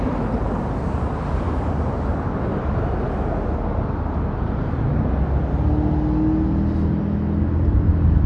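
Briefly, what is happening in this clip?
City street traffic: cars passing one after another.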